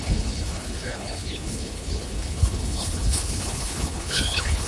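Kittens play-fighting, with short, faint, high-pitched squeaks, one at the start and another about four seconds in, over a steady low rumble.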